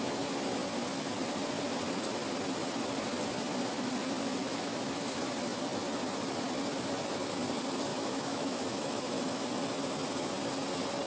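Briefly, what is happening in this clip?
Continuous casting machinery in a steel plant running steadily: a constant hum under a broad rushing hiss.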